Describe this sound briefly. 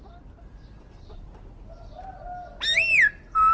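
Caged black-throated laughingthrush (poksay Hongkong) singing loud, clear whistled phrases.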